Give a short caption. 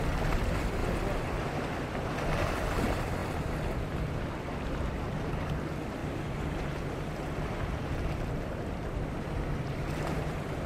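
Choppy inlet water and wind on the microphone, with a boat engine humming steadily underneath.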